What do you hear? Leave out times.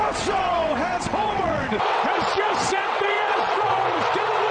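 Excited voices shouting.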